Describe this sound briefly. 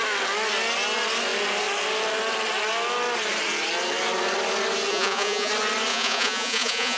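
Several midget race cars running together, their engines overlapping and gliding up and down in pitch as they speed up and ease off through the turns.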